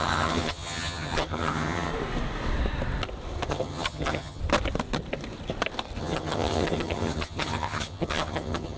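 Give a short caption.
Skateboard wheels rolling over concrete and rough asphalt with a steady rumble, broken by sharp clacks of the board popping and landing. The sounds come in several separate runs.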